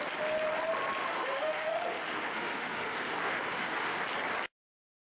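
Audience applauding steadily, with a few drawn-out calls over it in the first couple of seconds. The applause cuts off abruptly near the end.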